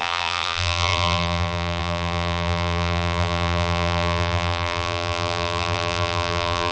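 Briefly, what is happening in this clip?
LS-swapped V8 in a Humvee, breathing through the stock exhaust, starting up and settling into a steady idle.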